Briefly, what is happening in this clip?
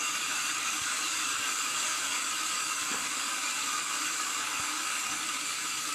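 Large band sawmill running and ripping a log, a steady high whine and hiss without a break.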